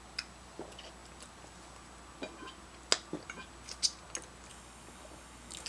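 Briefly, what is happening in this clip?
Close-miked chewing and biting of taco bowls.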